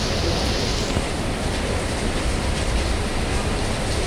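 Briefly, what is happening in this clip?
Steady hiss of heavy rain falling.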